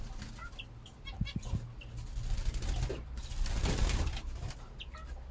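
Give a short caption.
European greenfinches giving short, high chirping calls scattered through.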